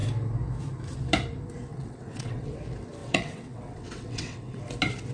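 A handful of small, sharp clicks and sticky taps, a second or two apart, as oiled fingers pinch and press pleats into the soft steamed-rice-flour dough of a modak shell, over a faint low hum.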